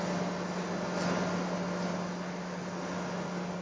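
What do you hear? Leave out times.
Surface grinder running without cutting: a steady low hum over an even rushing noise.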